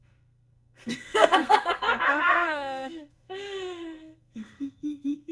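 Women's laughter: a loud burst about a second in, a drawn-out falling note, then a run of short giggles.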